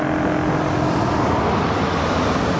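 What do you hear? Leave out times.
Jeep Wrangler driving toward the camera, its engine and tyre noise growing fuller as it approaches.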